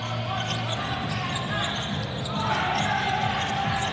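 Basketball game sound in an arena: a steady wash of crowd noise with a basketball bouncing on the hardwood court.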